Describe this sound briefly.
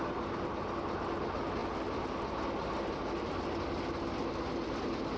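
Diesel-electric locomotive approaching and passing close by.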